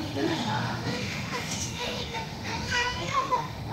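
Indistinct background chatter of children's voices, with no words clear enough to make out.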